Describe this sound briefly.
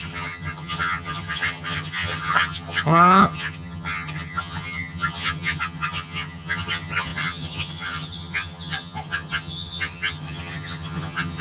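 Domestic ducks dabbling and splashing in shallow water and mud, with many short clicks and soft quacks.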